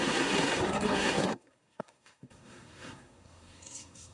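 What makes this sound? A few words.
drill press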